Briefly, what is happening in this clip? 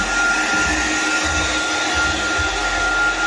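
Carpet-cleaning extraction machine's vacuum motor running steadily, with a constant high whine and an uneven low rumble underneath.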